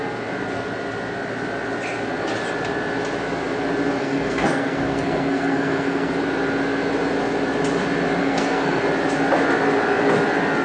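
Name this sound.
machine hum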